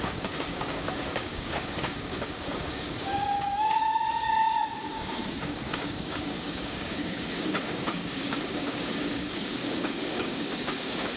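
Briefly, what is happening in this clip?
Steam-hauled train heard from an open carriage window, with steady running noise throughout.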